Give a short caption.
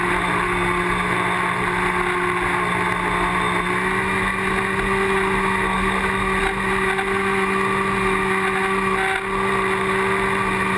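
Brushless outrunner electric motor (Exceed RC Rocket 3015-1200kv) turning a 9x4.5 APC propeller, heard with wind noise on the wing-mounted camera.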